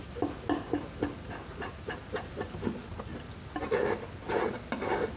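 Palette knife mixing thick oil paint on a palette, faint: a run of light taps and clicks, then three short smearing scrapes near the end.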